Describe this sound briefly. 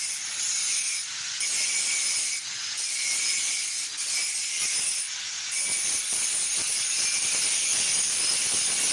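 Steady, harsh hissing and rasping from metalwork on the steel tube frame of a motorcycle cart.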